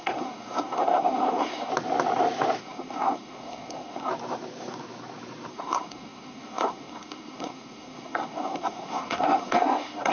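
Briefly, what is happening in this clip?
Size 11 knitting needles clicking against each other and knocking on a tabletop while purling, with the yarn rustling as it is wrapped and pulled through. The clicks come irregularly.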